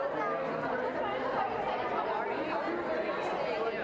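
Background chatter of many people talking at once, a steady murmur of overlapping voices with no single voice standing out.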